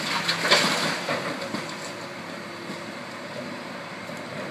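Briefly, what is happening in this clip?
Hydraulic excavator running steadily as it tears down brick walls.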